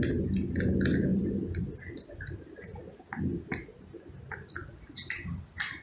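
Cat eating chunks of wet food from a plastic plate: quick, irregular wet smacks and clicks of licking and chewing. A low rumble is loudest during the first two seconds.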